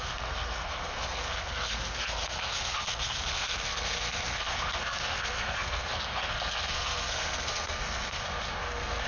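Dogs running hard through grass: a quick, irregular patter of paws and rustling of the grass, over a steady rumble of wind on the microphone.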